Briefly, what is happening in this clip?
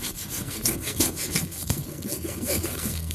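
Farrier's rasp scraping in a run of quick strokes across plastic stretch wrap wound over a hoof cast, filing through the wrap to remove it.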